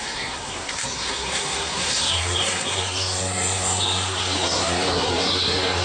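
Birds chirping and whistling, with a single sharp click about a second in and a low steady hum starting about two seconds in.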